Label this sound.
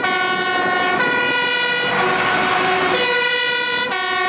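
siren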